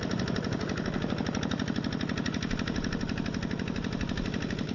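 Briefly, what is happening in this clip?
Kubota two-wheel walking tractor's single-cylinder diesel engine running under load, chugging at a fast, even beat while pulling a plough through wet soil.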